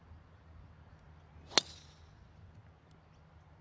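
Driver striking a golf ball off the tee: one sharp crack a little under two seconds in, with a brief high ringing tail.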